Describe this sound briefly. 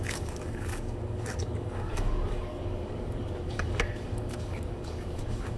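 Close-up chewing and mouth sounds of someone eating steamed squid: scattered short wet clicks and smacks over a steady low hum.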